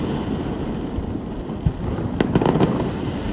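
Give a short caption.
Fireworks going off.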